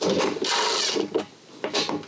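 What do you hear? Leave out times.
Power drill with a socket bit running in a series of short bursts, driving home the mounting bolts of a freshwater tank sender into its plastic tank.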